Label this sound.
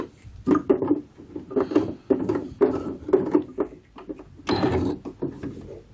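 sewing machine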